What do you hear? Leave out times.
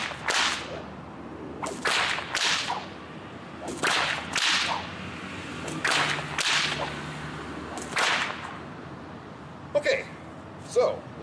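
8-foot 12-plait cowhide bullwhip cracking repeatedly in a fast figure 8, a cattleman crack combined with an underhand crack.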